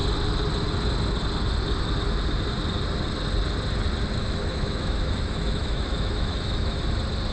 basel, dreispitz, lüftung an bahngleisen
abends im bahn- und verladegelände dreispitz, die aussenlüftung eines kühlgebäudes an den bahnanlagen
soundmap international
social ambiences/ listen to the people - in & outdoor nearfield recordings